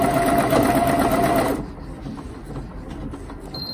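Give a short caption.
Janome 1030MX computerized sewing machine sewing a buttonhole with its buttonhole foot, running the stored buttonhole size from memory.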